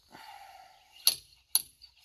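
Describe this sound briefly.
Sharp metallic clicks from hand tools at work on a dump trailer's telescopic hydraulic ram.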